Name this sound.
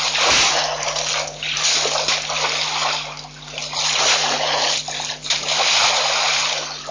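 elephants splashing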